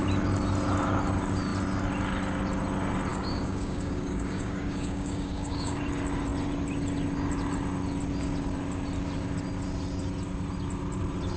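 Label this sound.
motor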